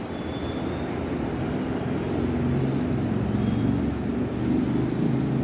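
A low, steady rumble that grows louder through the middle and eases off near the end.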